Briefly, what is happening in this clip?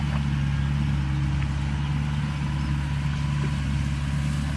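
Tractor engine running steadily while it tills a wet field.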